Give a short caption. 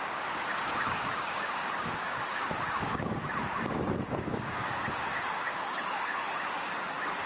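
A freight train hauled by several MLW diesel locomotives approaching.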